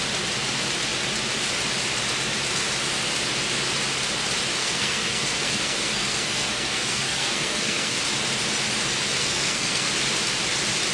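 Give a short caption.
Steady rolling noise of model trains running on the layout's track.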